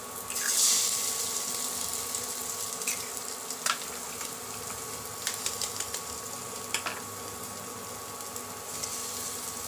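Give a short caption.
Induction cooktop buzzing steadily with a high electrical hum, while eggs are cracked one by one against a pan.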